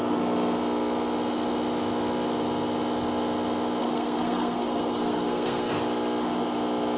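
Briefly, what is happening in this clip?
Lelit Anna 2 espresso machine's vibratory pump running with a steady hum while pushing water through the coffee at about 9 bars during an espresso extraction.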